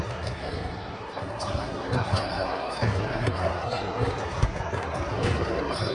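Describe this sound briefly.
Basketballs bouncing on a hardwood gym floor, with repeated dribbling bounces, and people's voices in the background of a large indoor hall.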